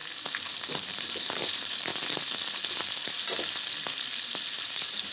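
Sliced onions sizzling in hot oil with chopped garlic and ginger in a metal kadai, stirred with a metal slotted spoon that scrapes and clinks against the pan. A steady hiss throughout, with a sharper clink a little under three and a half seconds in.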